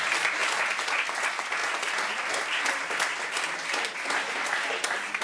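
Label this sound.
audience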